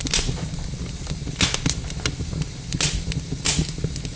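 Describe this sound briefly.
Wood fire crackling in a fireplace: irregular sharp pops and snaps over a low steady rumble and faint hiss.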